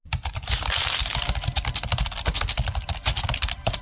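Fast, irregular clicking of computer-keyboard typing, a quick run of key presses starting about a quarter second in and stopping just before the end.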